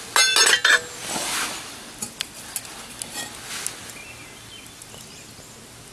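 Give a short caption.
Metal camp cookware and utensils clinking and clattering.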